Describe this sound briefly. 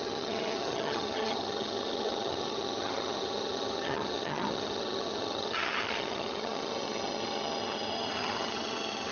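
Donaris Puma hydraulic band sawmill with a 15 kW motor sawing through a squared timber.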